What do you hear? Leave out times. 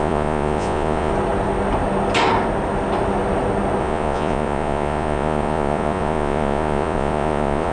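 Steady hum of ship's machinery running, with an even rush of wind or sea noise underneath.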